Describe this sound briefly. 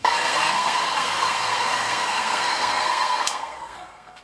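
A towel rubbing hair.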